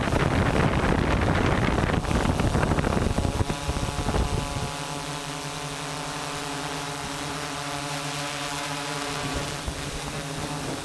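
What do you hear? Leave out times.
Wind buffeting the microphone over a running vehicle engine.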